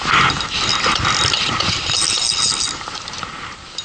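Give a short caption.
Fishing reel being worked on a squid-jigging rod: a run of fast mechanical clicks from the reel.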